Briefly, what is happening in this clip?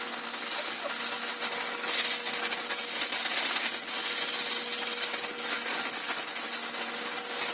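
Large zip-top plastic bag of ice and salt being shaken and kneaded by hand to freeze an ice-cream mix: continuous crinkling plastic and crunching, shifting ice.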